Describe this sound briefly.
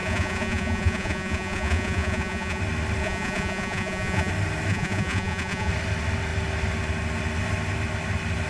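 A light aircraft's piston engine and propeller run steadily at cruise power, a constant loud hum with a stack of steady tones and little change in pitch.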